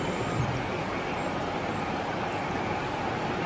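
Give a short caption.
Steady rushing of muddy floodwater running through a mudslide-covered street.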